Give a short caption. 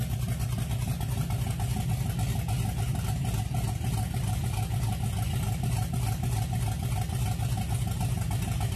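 LS V8 swapped into a box Chevy Caprice idling steadily at about 800 rpm on its first start-up, with its exhaust still waiting for mufflers.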